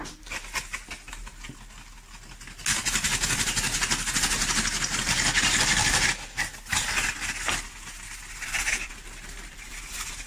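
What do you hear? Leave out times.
Paper flour bag crinkling and rustling as it is opened and flour is shaken out onto the worktop.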